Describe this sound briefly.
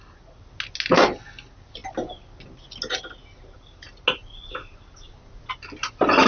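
Metal tongs clicking and clacking against a wire grill grate and a metal baking tray as roasted yam and plantain pieces are picked off the charcoal and put in the tray. Irregular single clicks.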